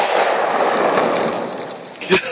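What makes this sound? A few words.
rifle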